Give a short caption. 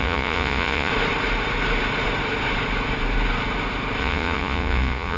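ATV engine running steadily while riding along a gravel trail, its tyres rolling over the gravel.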